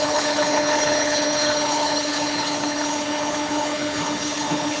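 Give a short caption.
CNC router's HSD electric spindle running at a steady high pitch while its cutter mills a wooden block, with the hiss and rasp of the cut over it.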